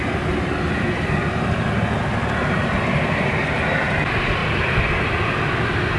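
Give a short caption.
Boeing 737 jet engines running at idle: a steady rushing noise with a hiss on top, slowly growing louder.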